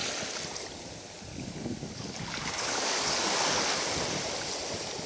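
Small waves washing and splashing, with wind buffeting the microphone. The wash swells louder for a few seconds in the middle, then eases.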